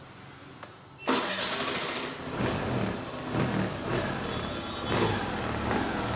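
Suzuki Burgman Street 125 BS6 scooter's 124cc air-cooled four-stroke single-cylinder fuel-injected engine starting on the electric starter about a second in, then running steadily, its level swelling a few times.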